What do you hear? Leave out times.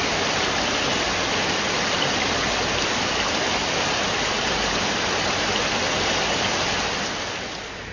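Stream water rushing steadily through the gaps of a concrete stepping-stone crossing.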